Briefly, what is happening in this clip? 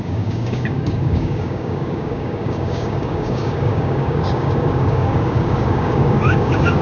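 Road and tyre noise inside the cabin of a Tesla Model 3, an electric car with no engine sound, as it drives along and gets steadily louder while picking up speed.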